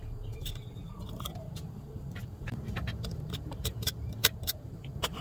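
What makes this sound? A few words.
screwdriver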